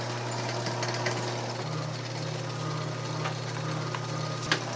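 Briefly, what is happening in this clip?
Electric pasta sheeting machine running, its motor and rollers giving a steady low hum as dough sheets pass through.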